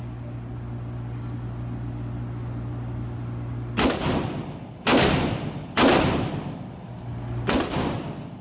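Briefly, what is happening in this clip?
AR-15 rifle fired in semi-automatic, one shot at a time, about twenty shots in three strings with pauses between, each crack ringing off the walls of an indoor range. A steady low hum runs underneath.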